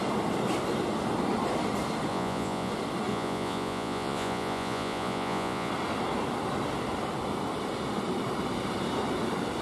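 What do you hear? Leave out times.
Freight train wagons rolling past.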